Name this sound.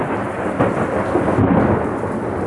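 thunder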